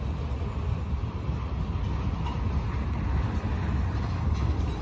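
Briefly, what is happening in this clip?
Freight train cars rolling past close by: a steady low rumble of steel wheels on the rails.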